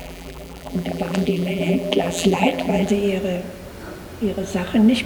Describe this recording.
Maria Fisch grants me a special guided tour through the Swakopmund Museum... Maria Fisch spent 20 years in the Kavango area, first as a doctor then as ethnographer. She published many books on the history, culture and languages of the area.